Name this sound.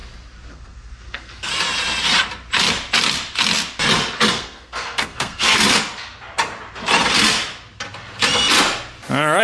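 power drill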